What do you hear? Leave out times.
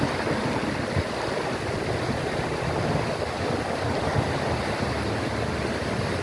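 Shallow river rushing steadily over rocks and riffles, with wind buffeting the microphone as a low, uneven rumble.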